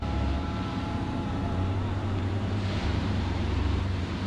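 Railway track tamping ('packing') machine running: a steady, loud low drone under a broad mechanical rattle and rush, with no distinct strokes.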